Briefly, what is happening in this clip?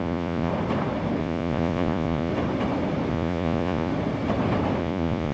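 Hakone Tozan Railway electric train running across a steel truss railway bridge, a steady rumbling clatter of wheels on rail with scattered clicks.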